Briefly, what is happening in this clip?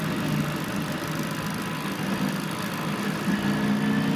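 BMW E46 325ti Compact's 2.5-litre straight-six engine heard from inside the cabin while driven hard, its pitch repeatedly rising under acceleration and dropping as it lifts or shifts, over a steady hiss of tyres and wind.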